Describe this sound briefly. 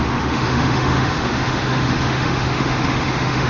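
Rear-loader garbage truck's diesel engine idling with a steady low hum.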